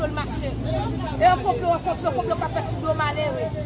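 A woman speaking loudly and excitedly, with no break, over a steady low hum.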